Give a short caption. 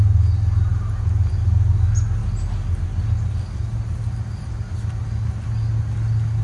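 Steady low outdoor rumble.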